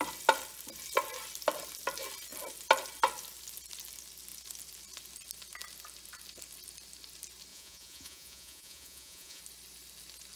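Wooden spatula knocking and scraping on a nonstick frying pan, several strikes, as ginger, green chilli and whole spices are stirred in hot ghee and sesame oil. After about three seconds the stirring stops and the oil keeps sizzling more quietly, with small pops.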